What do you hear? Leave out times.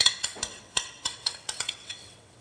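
A spoon and kitchen utensils clinking and tapping against a stainless steel mixing bowl and dishes as mayonnaise is spooned in.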